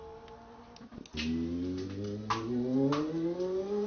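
Motorcycle engine coming in loud about a second in and rising steadily in pitch as it accelerates, with two sharp clicks along the way.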